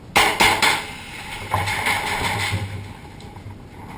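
A gas-blowback airsoft pistol fires three quick shots about a quarter second apart. About a second later there is a click and a hiss of about a second, as the gas magazine vents all of its gas.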